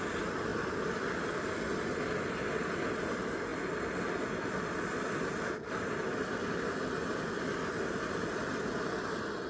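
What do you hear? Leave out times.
Handheld gas torch burning with a steady hiss while heating a copper pipe joint for soldering.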